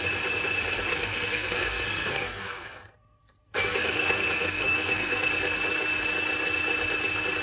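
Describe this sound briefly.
Small electric grinder (molinito) running, grinding softened chiles with a little broth into a paste.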